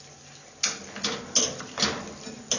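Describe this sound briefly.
Wooden spoon stirring chunks of beef shank in broth in a metal pot, knocking and scraping against the pot at irregular intervals.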